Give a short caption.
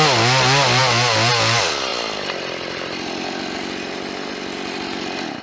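Chainsaw bucking a felled tree trunk.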